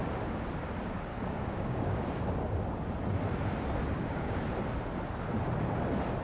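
Ocean surf breaking and washing: a steady rush of water noise with no single sharp crash.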